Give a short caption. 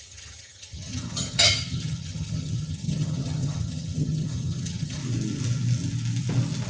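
Food sizzling on the hot top plate of an electric raclette grill, a steady frying hiss.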